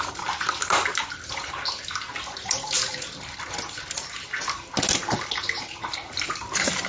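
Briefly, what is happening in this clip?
Clear plastic lids being pressed and snapped onto plastic pudding cups one after another.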